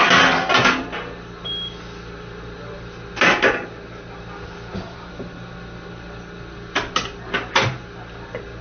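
Wooden spatula scooping dip out of a mixing bowl and into baking pans: a clattering scrape just after the start, one sharp knock about three seconds in, and a quick run of knocks near the end.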